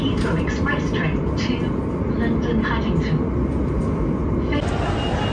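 Heathrow Express electric train running, a steady low rumble heard from inside the carriage, with faint voices over it. Near the end the sound changes suddenly to the open hubbub of a station concourse.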